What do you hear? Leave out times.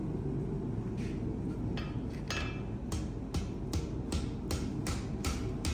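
Forging hot steel. A power hammer strikes a hand-held top tool in three short bursts of blows. After a steady low rush comes in, a wire brush scrubs scale off the glowing bar with quick scraping strikes.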